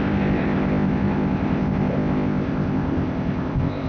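LG split air conditioner's indoor unit running, its fan giving a steady airflow noise.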